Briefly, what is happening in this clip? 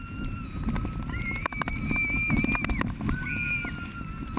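Children shrieking and squealing on a towed banana boat, several long, high held shrieks over loud, steady wind and water rush on the mic. Scattered sharp knocks as the boat bounces over the chop.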